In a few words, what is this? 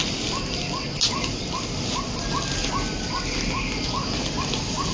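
handbag clasp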